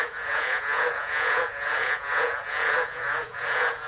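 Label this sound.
frog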